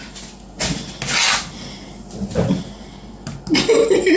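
Scattered kitchen handling noises: a few light knocks and a short sliding swish about one and a half seconds in, like a cupboard or drawer being worked.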